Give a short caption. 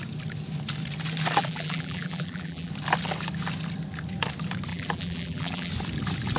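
Hands squeezing and crumbling soaked sand-cement chunks in a tub of water, with irregular sloshing and splashing, a few louder splashes among them. The chunks are rain-soaked, so they break up wet and soft instead of crunching, over a steady low hum.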